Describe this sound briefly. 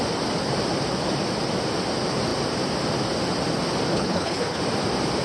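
Fast-flowing stream water rushing steadily.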